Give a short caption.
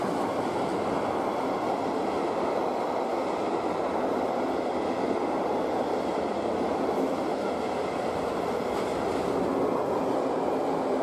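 Freight train of covered goods wagons rolling past on the near track at steady speed: a continuous loud noise of steel wheels running on the rails.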